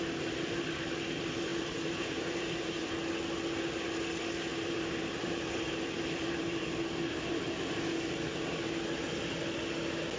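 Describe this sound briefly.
Jet airliner's turbofan engines running, a steady whine over a constant rushing noise.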